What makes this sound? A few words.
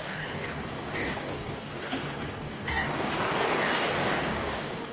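birds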